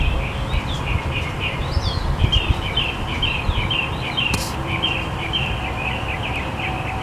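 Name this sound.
birds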